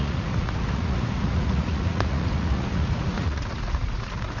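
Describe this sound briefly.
Steady rain falling on wet pavement, with the fine patter of drops.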